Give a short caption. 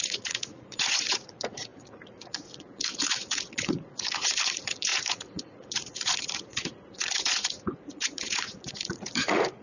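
Panini Certified hockey card packs being torn open by hand, their wrappers crinkling, with the cards handled between the tears.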